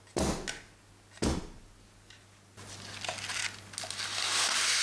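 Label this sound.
baking tray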